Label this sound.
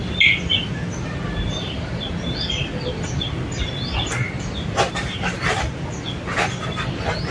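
water splash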